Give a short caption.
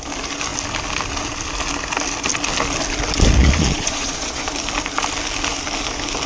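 Mountain bike ridden over a rough, dry dirt and grass track: tyre noise and the rattling and clicking of the bike over bumps.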